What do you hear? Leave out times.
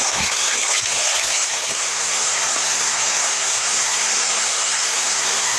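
Creek water rushing and splashing over rock ledges in a small cascade.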